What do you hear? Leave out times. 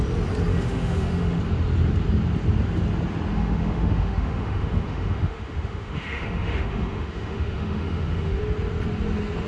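Toyota Fortuner SUV's engine running as it drives slowly round a corner and pulls up, a steady low rumble.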